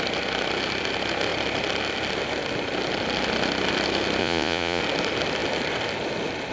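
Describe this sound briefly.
Motorcycle engine running at road speed with wind and road rush, heard from a camera mounted on the moving bike.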